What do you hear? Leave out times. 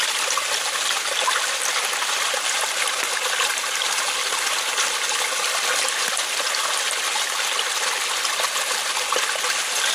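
Shallow stream trickling steadily over rocks.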